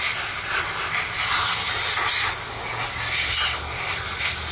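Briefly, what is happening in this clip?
Compressed-air blow gun on a coiled air hose, blowing a continuous loud hiss of air over a pistol frame to dry it after cleaning.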